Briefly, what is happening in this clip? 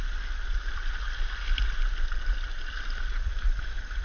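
Muffled, uneven rumble and hiss of wind and water at a rocky shoreline, heard through a camera worn under a neoprene hood, with a few swells of splashing.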